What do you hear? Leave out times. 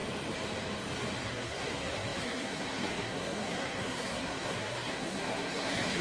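Oil train tank cars rolling past on the rails: a steady rumble and clatter of steel wheels on the track.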